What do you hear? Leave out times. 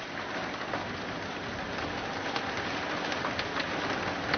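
Steady heavy rain falling, with many individual drops ticking on surfaces close by.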